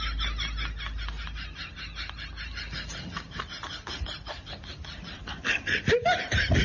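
Laughter: a fast run of short, even 'ha-ha' pulses, quieter through the middle and louder again near the end.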